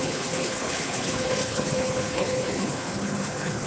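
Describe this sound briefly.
John Deere 9996 cotton picker running as it picks cotton: a steady engine and machinery drone with a held whine and a high hiss.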